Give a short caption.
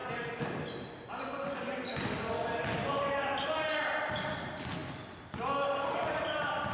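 Basketball bouncing on a hardwood gym floor, with players' voices calling out during play, all echoing in a large hall.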